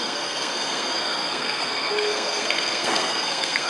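Busy railway station ambience: a steady wash of background noise with a thin, steady high-pitched squeal running over it, the kind rail wheels or brakes give off, and a faint knock about three seconds in.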